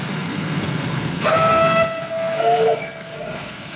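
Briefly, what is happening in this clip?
Steam locomotive sounds: steam hissing.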